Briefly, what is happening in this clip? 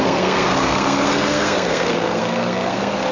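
Diesel drag trucks launching hard down the strip: the engines climb and drop in pitch through the gear changes under a high rising turbo whine.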